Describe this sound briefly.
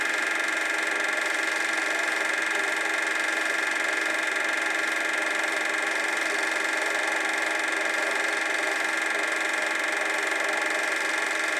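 Super 8 film projector running: a steady mechanical whir with a high, even hum that does not change through the scene cuts.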